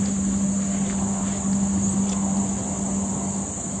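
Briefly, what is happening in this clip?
Steady high-pitched insect chorus over a low steady hum, with scattered sharp clicks.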